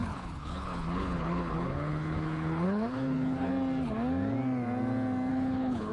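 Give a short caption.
Ski-Doo 850 two-stroke snowmobile engine running hard in deep powder, its revs rising and falling over and over as the throttle is worked.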